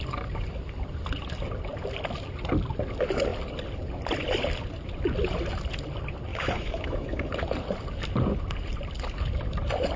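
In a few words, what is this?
kayak paddle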